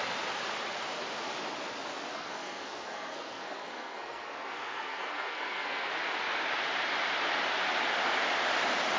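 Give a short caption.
Sea surf breaking on a pebble beach.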